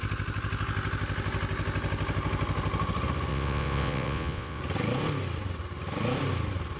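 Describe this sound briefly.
A 2011 Kawasaki Versys's 649 cc parallel-twin engine idling steadily through its stock exhaust.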